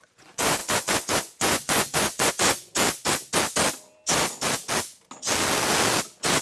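Compressed-air blow gun on a coiled air hose blowing dust off tools on a wall. It gives a run of short hissing blasts, about three or four a second, then longer steady blasts near the end.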